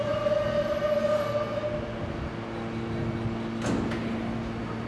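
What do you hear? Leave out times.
New York City subway train moving along the platform: an electric motor whine with tones, one falling in pitch.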